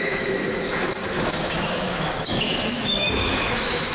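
Table tennis ball clicking off the rackets and the table in a rally, a few sharp ticks spaced about a second or more apart, over the chatter and ball noise of other tables in a large hall.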